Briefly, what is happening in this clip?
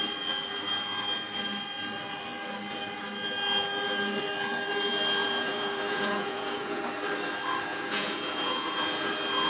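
CNC engraving machine's spindle running with a steady whine while its bit grinds into a wet green stone. A rasping, scraping noise runs under the whine.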